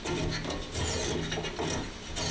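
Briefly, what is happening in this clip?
Homemade steel T-handle bolt being unscrewed by hand from a diamond-plate aluminum toolbox, its threads scraping and clicking in a quick, irregular run.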